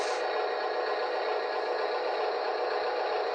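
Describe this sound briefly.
Motors and gearing of an Amewi 22500 1/14 scale RC wheel loader whirring and grinding as the bucket arm lifts and the bucket curls.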